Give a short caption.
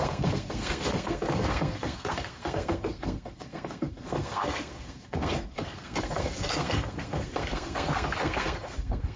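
Several kittens scampering, hopping and pouncing on the padded fabric floor of a pop-up playpen: an irregular patter of soft thumps, scuffs and fabric rustles.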